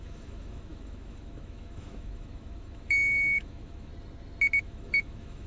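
Handheld power-probe circuit tester beeping as its tip touches a wire: one half-second beep about three seconds in, then three short beeps near the end. The beep signals that the wire is carrying positive voltage.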